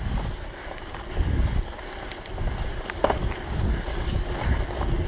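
Wind buffeting the microphone of a camera on a moving bicycle, an uneven gusty rumble, mixed with the rattle of a mountain bike rolling over a rough dirt trail. There is a sharper click or knock a little after three seconds in.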